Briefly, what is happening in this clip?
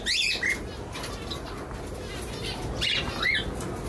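Small parrots calling in an aviary.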